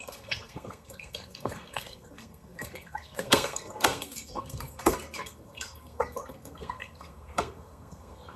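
Hands washing pieces of catfish in a plastic bowl of water in a steel sink, rubbing them with salt to strip off the slime. Water sloshes, with sharp, irregular splashes and knocks every second or so, the loudest about halfway through.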